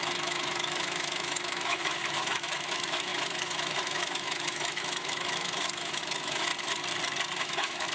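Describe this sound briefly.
Ditch Witch compact tracked trencher running steadily while its digging chain cuts through soil.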